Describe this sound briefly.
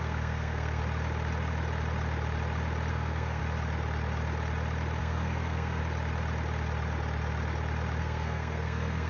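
Simulated truck engine idling: a steady low hum that does not change.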